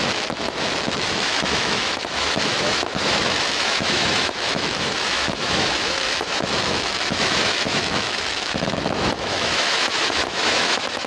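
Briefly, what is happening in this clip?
Fireworks display.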